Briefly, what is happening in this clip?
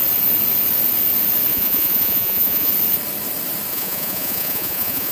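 F-35B fighter jet engine running on the ground.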